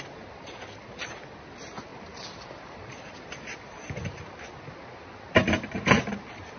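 Camping gear being handled inside a canvas tent: light clicks and rustles, then two loud knocks in quick succession about five and a half seconds in. A steady rush from the nearby creek runs underneath.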